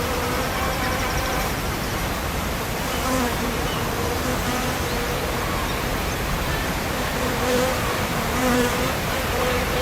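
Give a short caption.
Large leafcutter bees (Megachile willughbiella) buzzing in flight around their nest block, a hum that wavers in pitch and swells as a bee passes close.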